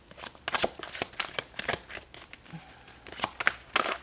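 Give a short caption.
A tarot deck being shuffled and handled by hand.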